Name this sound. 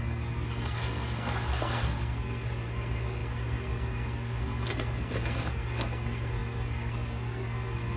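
potting soil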